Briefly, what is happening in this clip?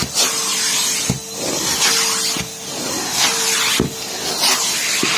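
Numatic Henry vacuum cleaner running with a steady motor whine and suction hiss, with frequent irregular knocks and clicks as its metal wand is moved about.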